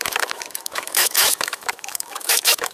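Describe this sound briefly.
Cordless drill with a brad point bit boring connector holes in pine through a clamped drilling jig, with scraping and knocking as boards and toggle clamps are handled. The noise is choppy and full of short clicks.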